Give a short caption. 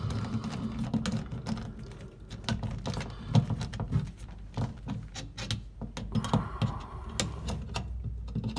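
Screwdriver loosening the terminal screws of a standard duplex electrical receptacle, with scattered small metal clicks and scrapes as the wires are unhooked from the screws.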